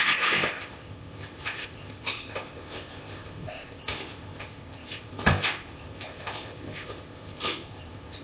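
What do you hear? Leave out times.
Scattered metal clinks and knocks from a stainless-steel rice-sheet steamer, its domed lid and a long spatula as bánh cuốn sheets are steamed, over steady background noise.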